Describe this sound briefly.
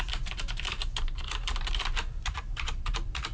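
Typing on a 1STPLAYER Steampunk full-size mechanical keyboard fitted with brown switches: a rapid, continuous run of key clicks and clacks, broken by a few short pauses.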